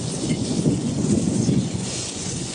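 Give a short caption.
Strong wind rumbling on the microphone over a crackling wood fire.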